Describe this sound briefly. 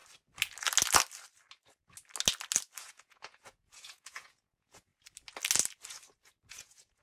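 Clear glittery slime being pressed and squished by fingers and palms, giving repeated bursts of sticky crackling and popping.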